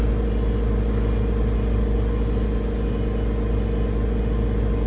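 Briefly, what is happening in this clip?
Small gas burner flame burning steadily against a fire-retardant-treated pine board during a flame test.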